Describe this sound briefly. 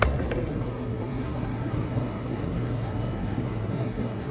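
Steady mechanical hum of kitchen machinery.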